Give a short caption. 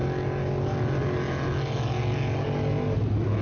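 Lifted mud trucks' engines revving hard as they drive through deep mud, several running at once.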